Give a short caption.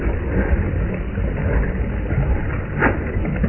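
Shallow river water splashing and sloshing as a person wades and grabs at fish by hand.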